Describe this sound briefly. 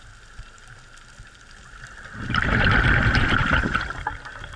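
Scuba regulator breathing underwater.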